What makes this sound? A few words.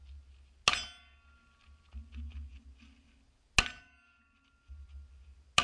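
handgun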